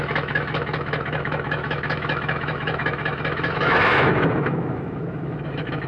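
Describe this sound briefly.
A car engine, loud just after starting, settling into a steady idle.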